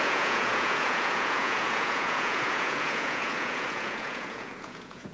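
Large audience applauding, a steady dense clapping that dies away over the last second or so.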